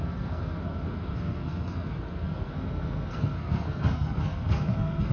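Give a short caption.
Inside an MBTA Green Line light rail car running along the track: a steady rumble of wheels on rail with a faint whine that slides in pitch.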